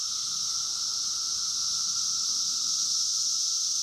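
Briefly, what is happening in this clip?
Cicadas singing in chorus.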